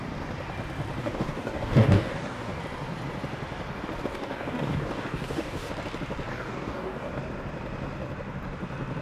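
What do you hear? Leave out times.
Longboard wheels rolling over pavement paving slabs, with a constant rumble and rapid clicks at the slab joints, and street traffic behind.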